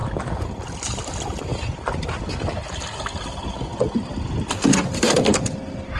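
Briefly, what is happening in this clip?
Water slapping and gurgling against a flats boat's hull.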